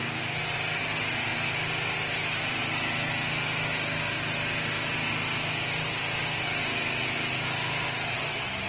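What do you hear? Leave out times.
Motorboat engine running steadily under way, a constant drone mixed with the rush of water against the hull, heard from inside the helm cabin.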